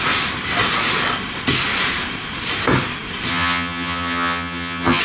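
Gloved hand rubbing crumbly semolina mixed with oil and ghee in a glass bowl: a soft gritty rustling. A sharp knock comes about two and a half seconds in and a lighter one near the end.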